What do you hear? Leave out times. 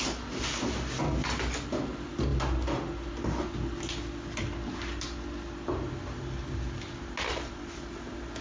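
Scattered knocks, clicks and clanks of hands and tools working at a top-load washing machine's metal cabinet, over a steady low hum.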